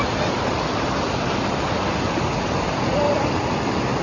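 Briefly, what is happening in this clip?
River water rushing steadily, a dense even wash of fast-flowing water.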